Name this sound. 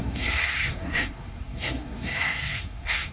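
safety razor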